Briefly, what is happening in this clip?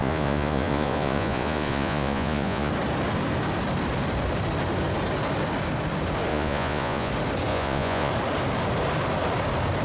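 Freight train cars rolling past close by, a steady loud noise of steel wheels on rail that does not let up.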